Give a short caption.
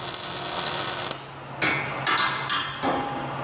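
MIG welder arc crackling steadily as a bead is laid on steel tubing, in two runs.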